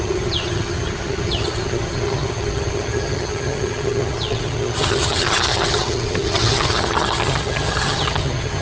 Soundscapes > Nature
Countryside, Tran An - Vietnam.
Recording of Vietnamese countryside in Tran An. 6/1/25
Countryside, fieldrecording, birdsong